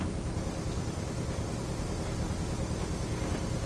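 Steady rushing workshop background noise with a low hum, and one faint tap just after the start.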